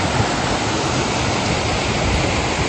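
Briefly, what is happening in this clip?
Mountain stream pouring over a series of small rock ledges in cascades: a steady rush of falling water.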